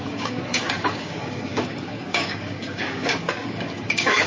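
A spoon stirring chicken and yogurt in a metal pressure cooker: irregular wet scrapes and knocks against the pot, the loudest near the end, over a soft steady simmer.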